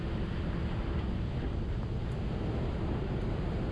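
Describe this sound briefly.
Wind buffeting the microphone on the open deck of a tour boat under way, a steady rumbling noise with the boat's engine humming steadily underneath.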